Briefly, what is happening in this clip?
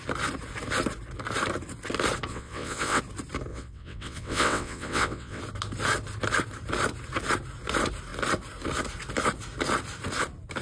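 Paper US dollar bills being counted by hand, each note flicked over with a crisp rustle in quick succession.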